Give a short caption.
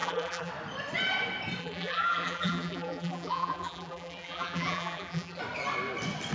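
Indoor floorball game sounds echoing in a sports hall: players' shouts and calls, with the knocks of sticks striking the plastic ball and the floor.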